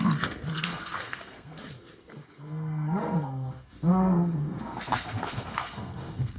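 A Boston terrier and a keeshond growling in play as they pull against each other in tug-of-war over a plush toy, the growls coming in short runs. Two longer, louder growls come about two and a half and four seconds in, with scuffling noise between them.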